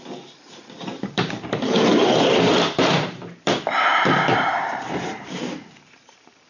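Rifle being handled close to the microphone: a long stretch of rubbing and scraping with two sharp clicks, fading out about five and a half seconds in.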